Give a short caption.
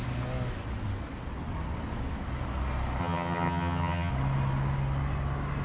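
Low, continuous rumbling drone with held deep tones, like a night-city traffic bed under a television countdown soundtrack.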